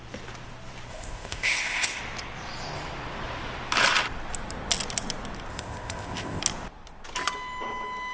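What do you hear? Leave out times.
Engine reassembly work: metal parts and hand tools clicking and knocking over a steady low hum.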